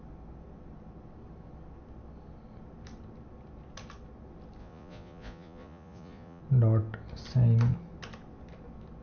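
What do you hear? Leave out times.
Typing on a computer keyboard.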